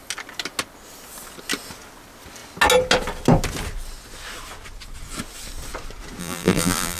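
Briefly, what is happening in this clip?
Hunting gear being loaded onto a vehicle's back seat.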